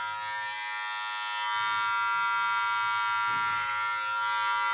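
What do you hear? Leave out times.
Wahl Senior electric hair clipper running steadily while trimming beard hair: a constant buzzing whine with many even tones. It swells and fades a little as it works across the beard.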